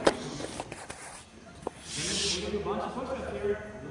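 Indistinct voices in a large gym, with a few short sharp knocks and a brief hiss around the middle.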